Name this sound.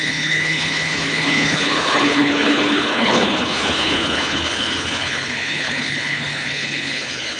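tire trimmer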